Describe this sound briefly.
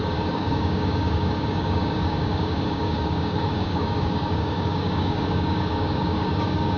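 Steady hum and rumble of a VL80 electric locomotive heard from inside its cab.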